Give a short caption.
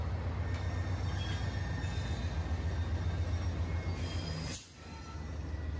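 Two GE Dash 9 diesel-electric locomotives passing close while working under load, with a heavy, steady low engine rumble.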